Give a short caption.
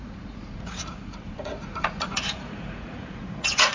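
Screwdriver clinking and scraping against a steel crossmember bracket and frame rail as it is worked in a bolt hole to line the parts up: a few short metallic clinks.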